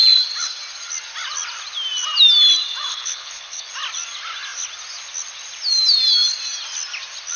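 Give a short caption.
Countryside ambience.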